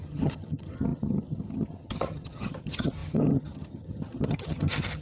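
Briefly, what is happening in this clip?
Kitchen clatter.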